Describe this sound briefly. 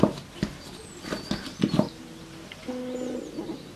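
Hands handling soft bread dough on a silicone pastry mat: soft pats, slaps and knocks as the dough is divided and shaped into balls.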